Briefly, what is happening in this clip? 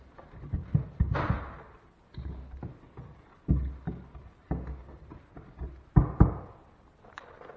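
Dull thumps and knocks of a cut drywall patch being pushed and pressed into a square hole in the wall, with some scraping of its edges.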